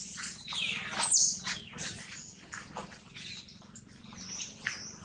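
High-pitched animal calls: scattered short chirps and squeaks, with one loud falling squeal about a second in.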